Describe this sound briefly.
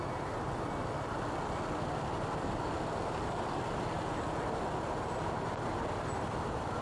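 Street traffic heard from a moving motorbike.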